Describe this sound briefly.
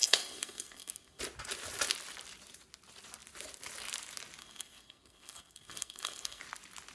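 Clear slime packed with beads and foam balls being squeezed, pressed and stretched by hand, giving off bursts of rapid sticky clicks.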